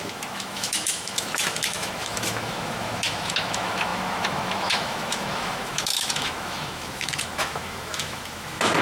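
Screwdriver with a T40 Torx bit unscrewing a car's oil drain plug from the oil pan, with scattered sharp clicks throughout and a louder clatter near the end.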